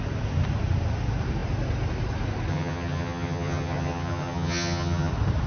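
City street traffic with a heavy vehicle's engine rumbling steadily, and a short hiss of air brakes about four and a half seconds in; the rumble falls off about a second later.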